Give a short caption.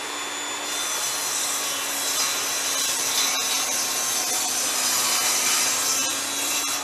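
Evolution Rage 5S table saw running.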